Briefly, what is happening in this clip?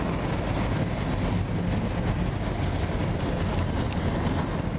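Freight train of autorack cars rolling past close by: a steady, loud rumble and clatter of steel wheels on rail.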